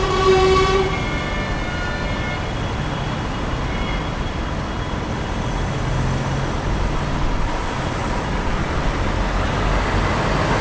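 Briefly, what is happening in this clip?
Road traffic of lorries and tractors running past.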